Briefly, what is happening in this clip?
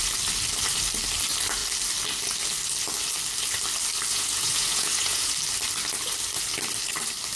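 Super-thin-cut American-style bacon sizzling in a frying pan.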